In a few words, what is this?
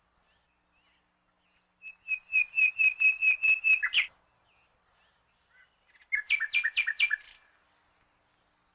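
bird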